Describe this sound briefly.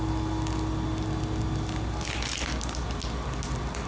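Plastic piping bag of whipped cream being squeezed as cream is piped, giving soft squishing with scattered small crackles and clicks.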